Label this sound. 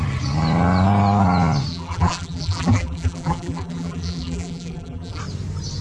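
dog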